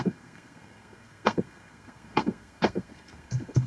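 About six faint, sharp computer mouse clicks, irregularly spaced, some coming as quick press-and-release pairs.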